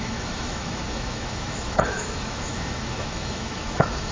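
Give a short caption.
Hands slapping against the body at each turn of a side-to-side waist-twisting qigong exercise.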